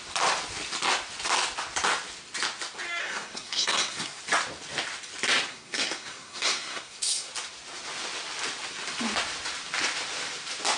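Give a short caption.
Plastic bubble wrap crinkling and rustling in irregular crackles as it is cut open and pulled away by hand.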